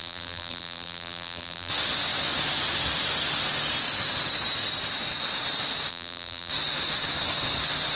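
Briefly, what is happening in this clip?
Steady high-pitched insect drone over the constant rush of a river in tropical rainforest.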